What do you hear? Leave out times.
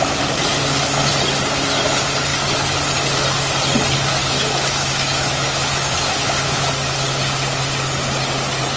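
Steady rush of water from an artificial rock waterfall pouring into a pool, with a low, steady machine-like hum underneath.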